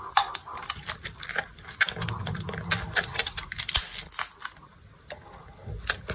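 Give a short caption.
Surprise-egg packaging handled and unwrapped by hand.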